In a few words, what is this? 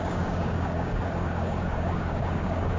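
siren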